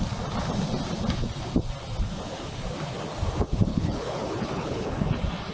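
Wind buffeting a phone's microphone in uneven gusts of low rumble, over the steady rush of ocean surf breaking on a beach.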